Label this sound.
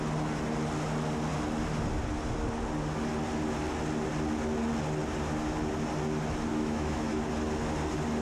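airplane engine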